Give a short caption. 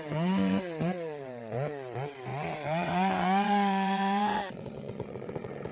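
Stihl chainsaw running under load.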